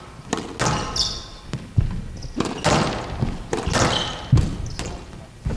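A squash ball being struck by rackets and smacking off the walls of a glass court during a rally: about eight sharp knocks at irregular intervals of roughly a second, each echoing in the large hall.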